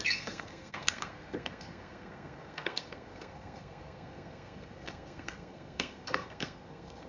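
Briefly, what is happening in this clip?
Kitchen handling sounds: a metal spoon clinking and scraping in a glass bowl of raw chicken wings, and a flour packet rustling as it is shaken over a plate. Scattered light clicks and knocks.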